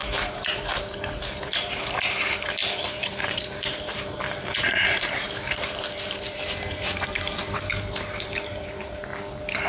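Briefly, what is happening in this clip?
Close-miked eating: a person biting and chewing through crisp food, a quick run of sharp crunches as a fresh green chilli and roti are bitten off and chewed.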